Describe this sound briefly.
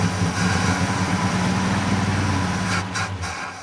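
1969 Chevy C10 pickup's engine running loudly, back to life after 15 years without a start.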